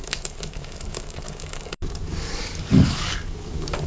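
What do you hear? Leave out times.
Wood fire crackling and popping in a small cast-iron wood stove, with a low rushing of the flames.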